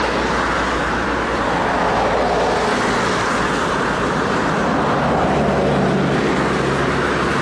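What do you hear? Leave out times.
Road traffic on the bridge roadway beside the footpath: cars passing in a series of swells.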